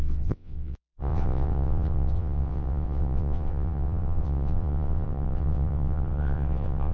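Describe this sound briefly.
Supercharged 6.2-litre Hemi V8 of a 2021 Ram 1500 TRX running as the truck drives, a steady low engine note with road rumble.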